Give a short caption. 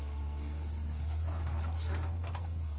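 Matador ME220 crawler excavator's diesel engine running steadily under load with a low hum.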